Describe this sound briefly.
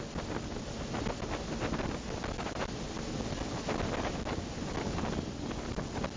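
Wind buffeting the microphone over open lake water, with choppy water washing.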